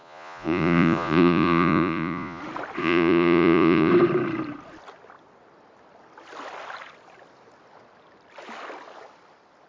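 A bear growling: two long, loud growls one after the other, then two much fainter, shorter breathy sounds later on.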